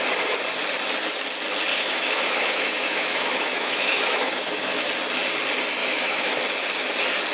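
Small hobby servo motors of a Quirkbot drawing robot arm running as they swing the arm and its marker, over a steady hiss.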